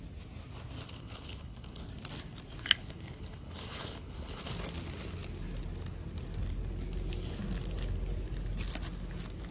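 Plastic bag rustling and crinkling as hands handle a dry soil and bark-chip mix, with one sharp tick about two and a half seconds in.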